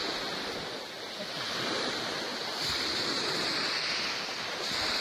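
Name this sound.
sea waves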